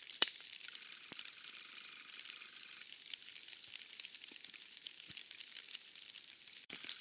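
Light rain pattering as a faint, steady crackling hiss with scattered drips, and one sharp click about half a second in.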